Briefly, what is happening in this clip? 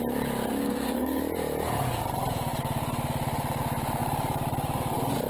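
Motorcycle engine noise running steadily.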